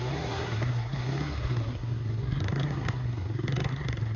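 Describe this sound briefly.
Off-road buggy engine running steadily, its pitch wavering a little as the throttle changes, with a couple of brief knocks.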